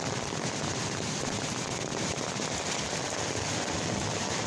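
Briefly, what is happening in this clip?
Light rain falling on pavement and surfaces: a steady hiss with many small scattered drop ticks.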